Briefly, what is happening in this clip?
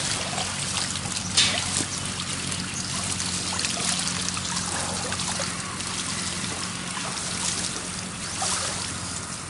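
Water trickling and dripping as a wet mesh fish trap is hauled out of a pond by hand, with scattered small knocks and rustles of the netting.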